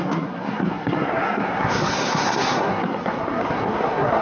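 Aerial fireworks shells bursting in quick succession: a run of sharp pops and crackles, with a short hiss about two seconds in.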